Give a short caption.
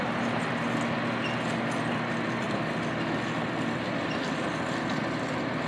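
Fire engine's diesel engine idling steadily in the station bay before pulling out on a call.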